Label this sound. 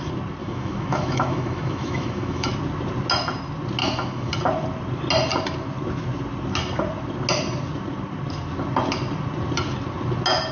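spoon stirring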